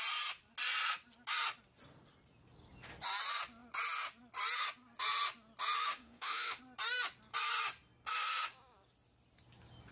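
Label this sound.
parrot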